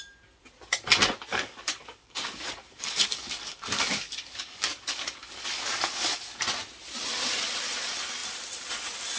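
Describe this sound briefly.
Hands mixing potting mix in a makeshift bowl: scattered rustles and crunches.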